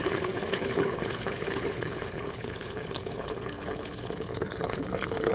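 Hot water poured in a steady stream from a kettle into a plastic pitcher holding tea bags, splashing as it fills; the stream cuts off at the end.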